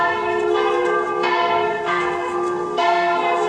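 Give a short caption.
Church bells in the lantern tower of Marmorkirken (the Marble Church) ringing a continuous peal.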